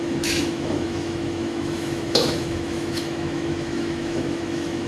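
A utensil tossing chow mein noodles in a wok, giving three short scrapes over a steady electric hum; the loudest scrape comes about two and a half seconds in.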